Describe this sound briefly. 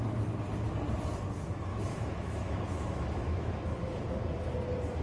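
Inside an MTR M-Train electric multiple unit slowing into a station: a steady low rumble of the car on the track, with the traction motors' whine falling in pitch as the train brakes.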